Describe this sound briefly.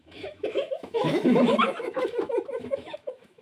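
A small group of boys laughing and giggling together.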